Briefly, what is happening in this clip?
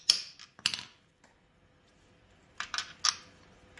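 Hammer tapping on an old 5/8-inch socket to drive a new GM expansion plug into the rear bore of an LS1 V8's crankshaft.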